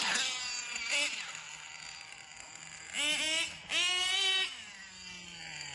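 Mugen MBX7 RC truggy's nitro engine running hard on the street: a high whine that drops in pitch as it passes near the start, then two sharp revving bursts a little past the middle, with a lower steady drone between them.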